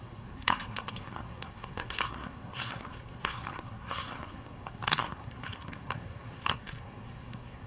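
Small plastic ball clacking and rattling inside a plastic circular track toy as a cat bats at it through the openings: irregular sharp clicks and knocks that thin out near the end.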